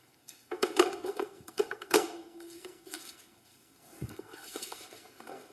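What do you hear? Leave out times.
The metal case of a Precisa 102-1 adding machine being lowered over the mechanism and fitted back onto the base.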